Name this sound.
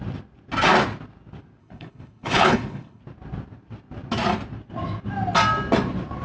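shovel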